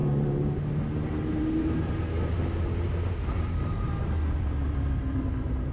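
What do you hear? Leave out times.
Motorcycle engine under way, its revs climbing and dropping back several times as it accelerates, shifts and slows, over a steady rush of wind noise.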